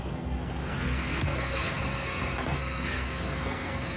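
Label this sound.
power tool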